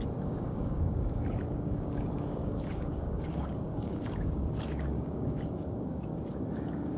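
Low, steady rumble of wind on the microphone outdoors, with faint scattered ticks over it.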